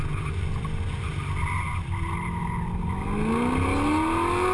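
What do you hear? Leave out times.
Corvette C6 Z06's 7.0-litre LS7 V8, heard from inside the open-windowed cabin during an autocross run.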